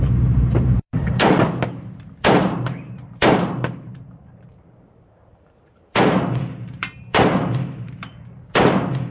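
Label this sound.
rifle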